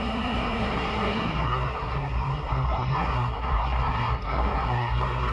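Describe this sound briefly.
Yamaha YXZ1000R UTV's three-cylinder engine heard from the cockpit, revving hard at racing pace and rising and falling repeatedly.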